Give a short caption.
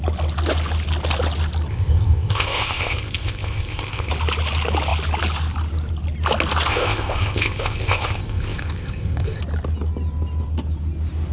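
A hooked fish thrashes and splashes at the water's surface beside the boat in several bursts, with two sharp clicks among them. Underneath runs a steady low hum with an even pulse.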